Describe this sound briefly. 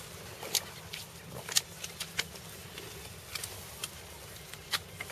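Hand pruning shears snipping Albarino grapevine canes and tendrils: a series of sharp, irregular clicks.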